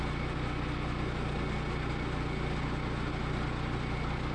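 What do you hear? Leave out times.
Woodland Mills HM122 bandsaw mill running.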